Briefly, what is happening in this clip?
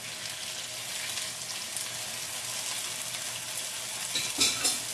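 Frozen fish fillets sizzling in hot olive oil in a nonstick frying pan as they are laid in over sautéed garlic and onion.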